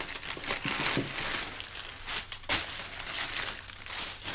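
Plastic wrap crinkling and rustling in a quick run of crackles as a wrapped bundle is handled and lifted out of a cardboard box.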